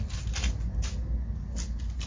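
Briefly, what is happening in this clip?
Self-balancing hoverboard rolling across wooden deck boards: a steady low rumble with scattered, irregular clicks.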